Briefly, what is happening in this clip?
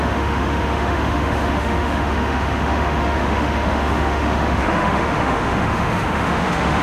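Cars and SUVs moving slowly along a wet street, a steady mix of engine and tyre noise.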